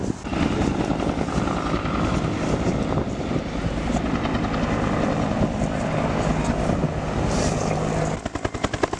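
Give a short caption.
Firefighting helicopter with a slung water bucket passing low overhead.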